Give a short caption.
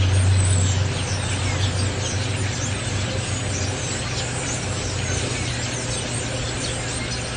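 A huge flock of dark songbirds feeding on the ground, giving a dense, unbroken chatter of squeaks and whistles.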